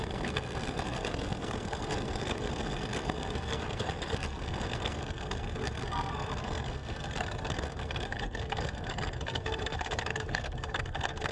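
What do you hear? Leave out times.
A bobsled running at speed down an iced track: a loud, steady rumbling rush of the runners on the ice mixed with rushing air, heard from on board the sled.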